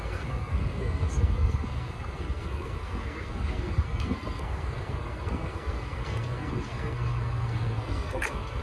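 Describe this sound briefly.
Steady low wind rumble on the microphone, with faint voices in the background and a few light clicks of a putter striking golf balls.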